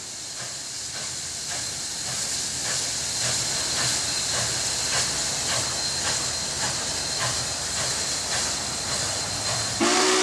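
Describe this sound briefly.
Union Pacific 844, a 4-8-4 steam locomotive, approaching with hissing steam and rapid chuffing that grows louder.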